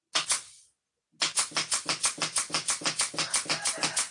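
Rapid knocking on a wooden subwoofer box panel: two knocks, then after a short pause a steady run of about seven or eight hollow knocks a second.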